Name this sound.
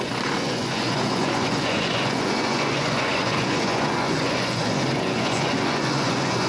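motorcycle engine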